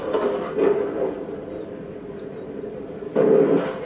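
Skateboard wheels rolling on concrete, from the skate clip's own soundtrack playing back in After Effects' looping RAM preview. It is a steady rumble that fades after about a second and starts again abruptly near the end as the preview loop restarts.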